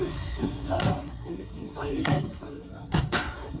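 Paintball marker firing three single shots, sharp pops about a second or so apart.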